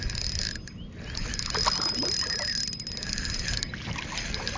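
A hooked redear sunfish splashing at the surface as it is reeled in toward a small jon boat, over a dense, pulsing high chirring of insects that breaks off briefly a couple of times.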